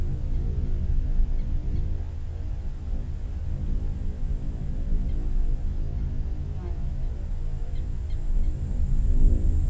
Lithuania, Sudeikiai, in the tube
small microphones placed in the two metallic tubes
21 July 2015